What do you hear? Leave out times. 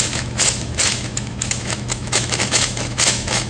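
Plastic Cubing Classroom MF5 5x5 speedcube being turned fast in a timed solve: rapid, irregular clacking of the layers in quick runs broken by short pauses.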